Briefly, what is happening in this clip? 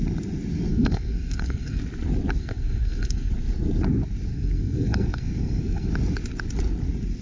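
Wind buffeting the camera's microphone as a YT Capra mountain bike rolls fast over dry dirt singletrack. Tyre noise and frequent sharp clicks and rattles from the bike come over the bumps.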